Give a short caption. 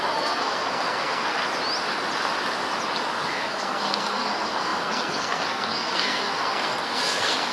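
Small birds chirping in short, high calls over a steady background noise.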